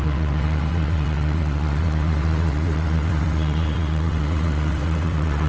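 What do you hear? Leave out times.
Heavy construction machinery running with a steady, loud, low engine drone that does not change.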